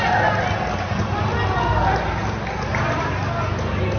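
Basketball players running on a hard court, with indistinct shouting and chatter from players and spectators.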